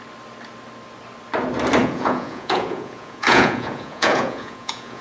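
Metal rivet spacing fan being handled and spread open, its linked strips sliding and clattering. It comes in several short rasping strokes after a quiet first second and a half, the sharpest about three and a half seconds in.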